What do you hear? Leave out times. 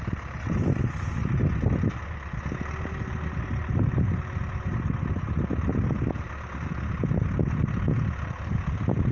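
Ostrówek backhoe loader's diesel engine running as the machine handles timber beams, its loudness rising and falling with the work.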